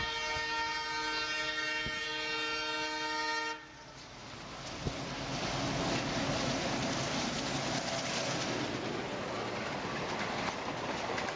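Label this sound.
train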